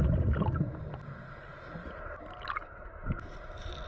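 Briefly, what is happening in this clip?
Scuba regulator breathing heard underwater.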